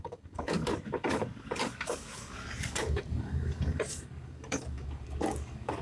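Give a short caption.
Irregular small clicks and knocks as a screwdriver works at screws and handles the plastic internal covers of a Canon imageRUNNER 5075 photocopier.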